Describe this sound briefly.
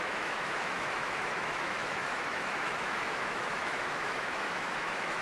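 Large concert-hall audience applauding, a dense, steady clapping at an even level.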